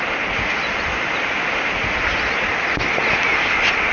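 Steady hiss of light rain falling on the clifftop. About three seconds in there is a single sharp knock, followed by two fainter ones.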